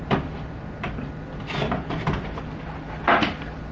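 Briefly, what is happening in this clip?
Kitchen handling noises: a few sharp knocks and clatters of dishes, a cup or a cupboard.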